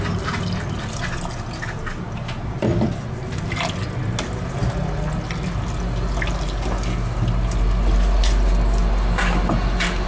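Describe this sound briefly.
Chopped leek and minced meat being stirred with a wooden spoon in a stainless steel pot with a little water, a wet squelching and bubbling, with scattered clicks and two sharper knocks of the spoon against the pot. A steady low hum runs underneath.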